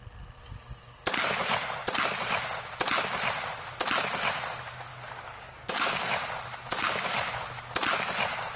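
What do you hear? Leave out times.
Ruger AR556 5.56mm semi-automatic rifle fired in a long string of about thirty shots, each with a ringing echo.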